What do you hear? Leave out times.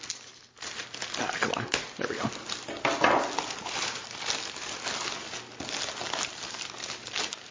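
Clear plastic bag wrapping crinkling and rustling in irregular crackles as hands work a photo album out of it.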